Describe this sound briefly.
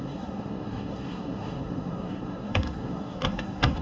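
Computer keyboard and mouse clicks while working in software.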